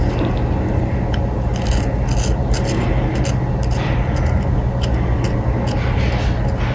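Diamond-coated interproximal reduction (IPR) strip rasping back and forth between lower front teeth, a faint series of short scratches against the enamel as it wears down a tight contact between the teeth. A low steady hum sits underneath.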